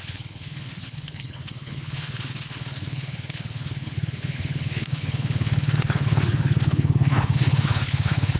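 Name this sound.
motorcycle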